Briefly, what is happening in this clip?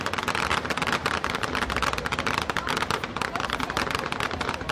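Fireworks crackling: a dense, unbroken run of rapid pops from crackle-star shells.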